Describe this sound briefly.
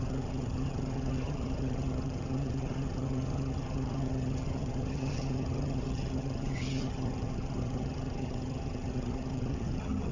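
Inside an Alexander Dennis Enviro 200 single-deck bus on the move: a steady engine and drivetrain hum with low road rumble.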